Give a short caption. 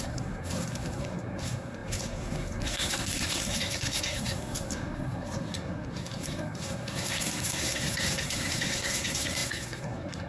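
Gloved hands rolling soft Oreo and cream cheese dough into balls between the palms: faint squishing and rubbing of the gloves, with light rustling of parchment paper.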